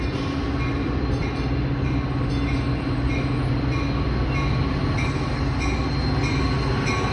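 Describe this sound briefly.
A Trinity Railway Express push-pull commuter train, a diesel locomotive hauling bilevel coaches, passes close by. The locomotive's engine runs with a low steady hum over the noise of the wheels on the rails. It grows louder as the locomotive draws alongside.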